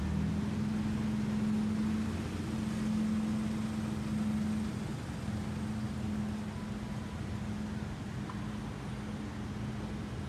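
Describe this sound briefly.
Street traffic.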